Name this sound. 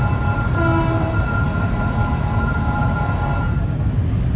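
railway signal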